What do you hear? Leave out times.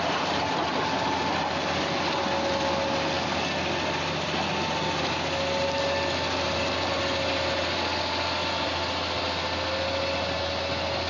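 Komatsu motor grader's diesel engine running steadily with a wavering whine over it, growing slowly quieter as the grader moves off along the road.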